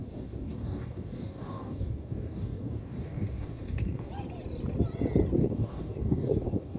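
Wind blowing across the phone's microphone, a steady low rumble, with faint voices in the distance.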